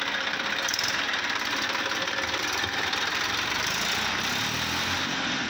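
Massey Ferguson tractor's diesel engine running steadily as the tractor is driven on a test run after its broken gearbox counter-shaft bearing was replaced. The low rumble grows heavier about four seconds in.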